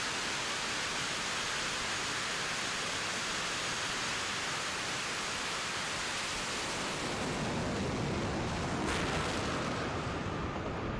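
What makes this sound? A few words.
jet engine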